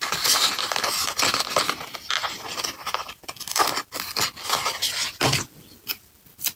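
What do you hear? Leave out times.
Glossy sticker sheet being handled and small stickers peeled off their backing.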